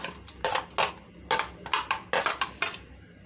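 Light, irregular clicks and taps as minced lemongrass is tipped from a plastic plate into a stainless steel pot over pieces of veal, most of them in the middle of the stretch.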